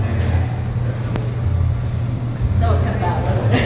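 Voices talking in a large room over a steady low rumble, with speech clearest near the end and a single sharp click about one and a half seconds in.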